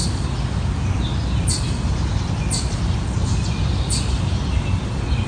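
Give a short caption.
Songbirds calling outdoors.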